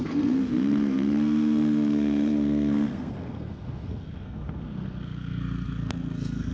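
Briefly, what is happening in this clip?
Dirt bike engine running hard, its pitch rising and falling as the throttle is worked.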